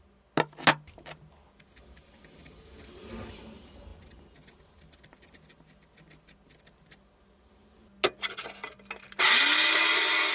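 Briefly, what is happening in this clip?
A few light knocks of a steel bar being handled.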